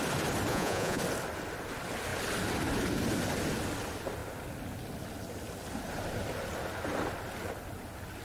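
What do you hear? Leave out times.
Ocean surf: waves breaking and washing in.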